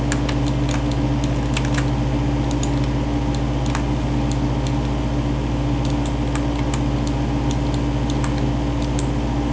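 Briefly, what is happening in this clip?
Computer keyboard and mouse clicking in scattered single presses over a steady low hum.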